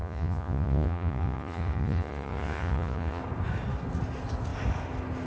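Low, uneven rumble of wind and handling on a hand-held phone microphone while walking outdoors, with a faint steady hum starting about a second in.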